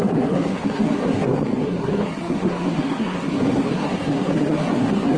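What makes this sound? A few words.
wind noise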